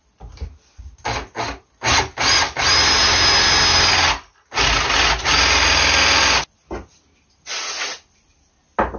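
Cordless drill boring a shallow 30 mm hole into an oak slat: a few short trigger blips, then two runs of about two seconds each with a steady motor whine, and a couple of brief bursts near the end.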